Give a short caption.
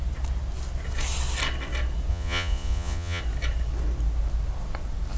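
Rustling and rubbing of crochet fabric and yarn being handled and pulled through while petals are stitched together.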